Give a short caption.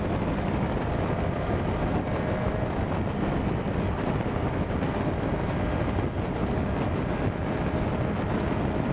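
Motorcycle engine running at highway speed under loud, steady wind rush on a helmet-mounted microphone.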